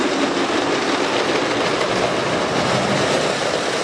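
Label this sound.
roller coaster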